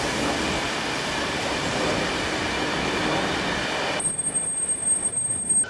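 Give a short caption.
Passenger coaches of a steam-hauled train rolling slowly past, their wheels squealing steadily on the rails.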